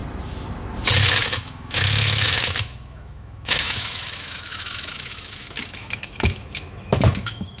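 Workshop tool noise during a water pump bearing and seal repair: two short bursts of loud rattling noise about a second in, a third sharp burst about three seconds in that fades away, then a run of scattered clicks and knocks.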